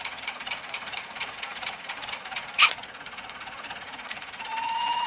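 Tractor engine running with a regular clatter of about five or six beats a second while it hauls a houseboat trailer up the shore, fading out a little under three seconds in. A single loud, sharp knock comes just before the three-second mark. Near the end a steady high-pitched tone starts and holds.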